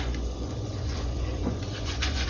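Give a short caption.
Metal tongs handling quesadillas in a frying pan, quietly.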